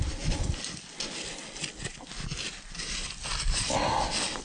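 Hand digging tool scraping and chopping into dry, clumpy field soil, with irregular scrapes, knocks and crumbling clods as a hole is dug to recover a metal detector target.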